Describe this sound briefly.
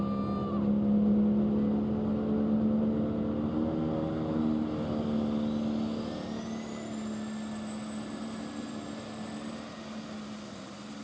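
Turbocharged diesel pulling tractor making its pull under full load: the engine runs hard while a high turbocharger whine climbs and holds as a steady scream, the engine note slowly sagging as the sled bears down.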